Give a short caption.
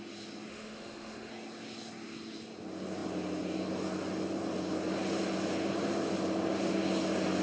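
Fendt 936 Vario tractor's six-cylinder diesel engine working hard, pulling a deep plough.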